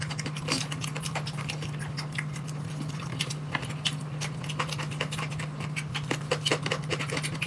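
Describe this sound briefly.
Dense small clicks, taps and scratches of food being eaten and handled, with a steady low hum underneath.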